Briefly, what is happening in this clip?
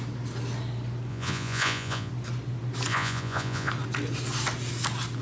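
Paper pages of planner insert booklets being turned and handled on a wooden table, rustling in short swishes with a few sharp taps, over a steady low hum.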